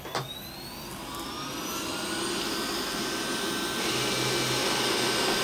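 Roborock S5 Max robot vacuum starting a cleaning run as it drives off its dock. It gives two clicks right at the start, then its suction fan spins up with a rising whine that grows steadily louder and levels off about three and a half seconds in.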